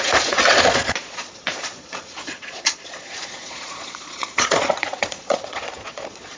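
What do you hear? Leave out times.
Takoyaki sizzling in a cast-iron takoyaki pan while wooden skewers tick and scrape against it as the balls are turned.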